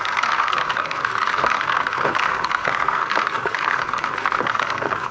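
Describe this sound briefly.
Water pouring from a clear plastic chute into a plastic tub, a steady splashing stream.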